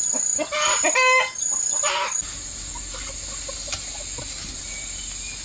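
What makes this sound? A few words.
chicken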